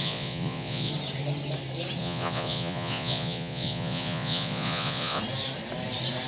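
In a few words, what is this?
birds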